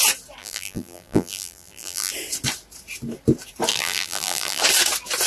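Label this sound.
paper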